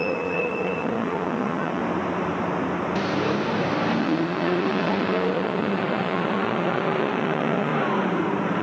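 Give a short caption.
A city transit bus's diesel engine running as the bus drives past at close range, with steady street-traffic noise. The engine note shifts slightly as it moves.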